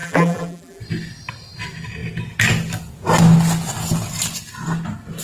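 Sheet-metal power-supply cover, with its small cooling fan attached, being handled and moved on a workbench: five sharp metallic knocks and clatters, spread a second or so apart, with quieter rustling between them.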